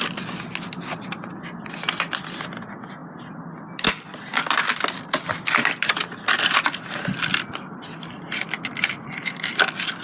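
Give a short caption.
A Hot Wheels blister pack being opened by hand: the clear plastic bubble crackles and tears away from its cardboard backing card in a run of short crinkles and rips.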